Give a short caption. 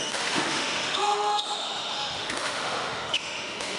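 Badminton rally in a sports hall: sharp racket strikes on the shuttlecock, with shoes squeaking on the court floor as the players lunge, echoing in the hall.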